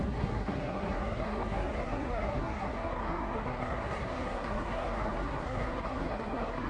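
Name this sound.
freight train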